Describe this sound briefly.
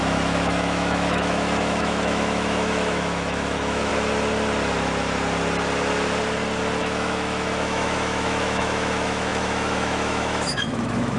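John Deere LX178's 15 hp liquid-cooled Kawasaki V-twin running steadily at speed.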